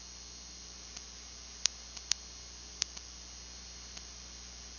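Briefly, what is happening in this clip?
Low electrical hum and faint hiss with no game sound, broken by sharp clicks.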